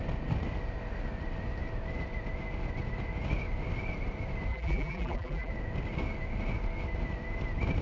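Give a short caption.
Motor scooter running at a steady cruising speed.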